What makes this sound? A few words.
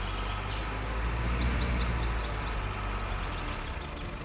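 truck engine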